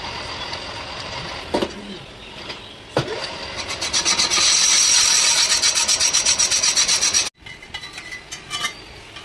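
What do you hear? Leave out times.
A lathe machining the inside of a spinning motorcycle wheel's brake drum.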